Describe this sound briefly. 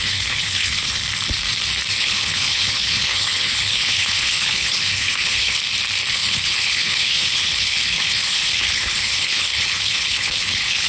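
Chunks of pork belly and pork shoulder sizzling as they sear in a nonstick frying pan: a steady frying hiss with a few small pops and clicks.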